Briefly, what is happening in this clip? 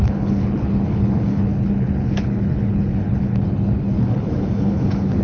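Airliner cabin noise: a loud low rumble of the jet engines and wheels as the plane rolls along the runway.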